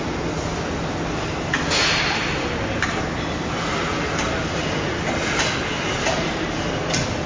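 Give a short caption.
Assembly-line factory noise: a steady machinery hum with scattered sharp metallic clicks and clanks from parts being handled at an electric-motor assembly station.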